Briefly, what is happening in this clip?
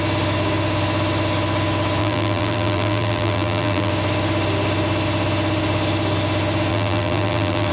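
Shop air compressor running steadily: a constant, loud mechanical drone with a low hum that does not change.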